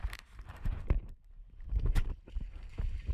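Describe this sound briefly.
Water splashing and sloshing close to a GoPro as a runner crawls under a cargo net through the wet course, with many sharp knocks and rubbing from the net and his body against the camera.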